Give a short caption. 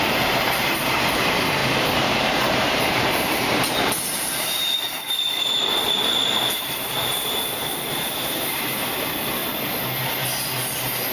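Empty autorack freight cars rolling past close by: a steady rumble and clatter of wheels on rail.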